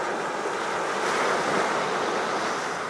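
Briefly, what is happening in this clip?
Surf washing on a sandy beach.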